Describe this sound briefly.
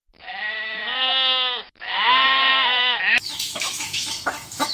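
Helmeted guineafowl calling.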